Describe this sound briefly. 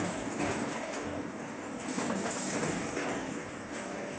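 Automatic corrugated cardboard partition assembly machine running: steady mechanical noise with fast, dense clattering and a hiss, louder and quieter by turns.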